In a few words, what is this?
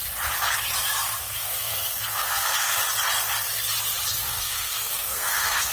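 hose spray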